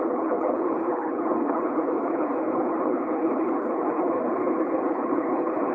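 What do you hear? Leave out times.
Steady static hiss from a Yaesu FT-450D transceiver's speaker, receiving on 27.555 MHz upper sideband in the 11 m band. The hiss is dull, with the top cut off by the receiver's narrow audio passband.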